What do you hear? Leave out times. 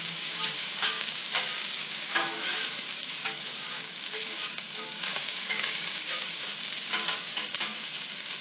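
Fried rice sizzling on a Blackstone flat-top griddle while a metal spatula scrapes and taps the steel cooking surface.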